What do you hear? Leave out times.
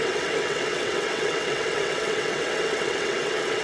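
Pet grooming dryer running steadily.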